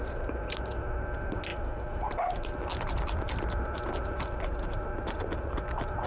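Close-up mouth sounds of a person chewing alugbati (Malabar spinach) leaves: many small wet clicks and smacks, with one brief louder pitched sound about two seconds in.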